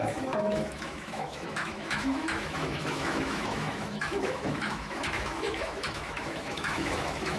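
Bathwater splashing and sloshing in a bathtub in irregular splashes as a German Shepherd puppy paws at it.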